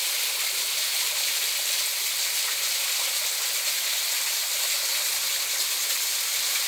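Small waterfall in a forest stream, water pouring and splashing down a rock face: a steady, even rush of falling water.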